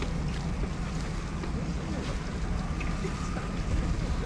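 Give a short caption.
Wind buffeting the microphone over a steady low rumble of riding along a concrete-slab path.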